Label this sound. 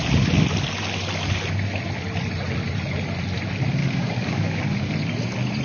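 fountain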